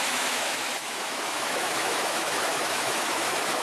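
Shallow mountain stream running and splashing over rocks: a steady rush of water.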